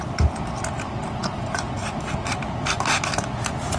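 Metal parts of a 10MT starter clicking and scraping against each other as the drive-end housing is worked onto the armature and pinion drive. Small irregular clicks and light rubbing, with a duller knock about half a second in.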